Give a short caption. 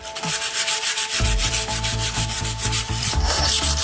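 An abrasive sanding pad rubbed rapidly back and forth over the rusty steel head of a claw hammer, a fast run of scratchy strokes, scouring off the rust.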